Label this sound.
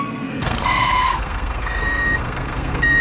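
reversing alarm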